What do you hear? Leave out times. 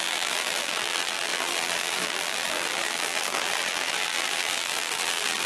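Several electric radio-controlled short course trucks racing on a dirt track: a steady rush of electric motors and tyres on dirt.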